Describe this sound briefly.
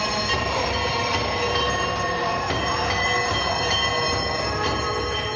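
Many temple bells ringing together without pause: a loud, dense metallic ringing with several steady ringing tones held over a clangorous wash, starting suddenly.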